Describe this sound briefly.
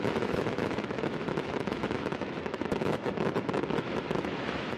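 Fireworks display.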